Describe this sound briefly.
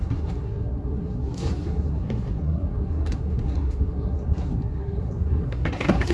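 Scattered rustles and small clicks of hands handling plastic pots and potting soil.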